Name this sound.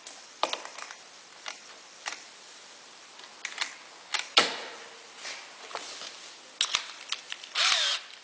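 drill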